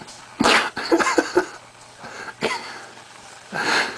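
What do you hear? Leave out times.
A young man's bursts of stifled, breathy laughter.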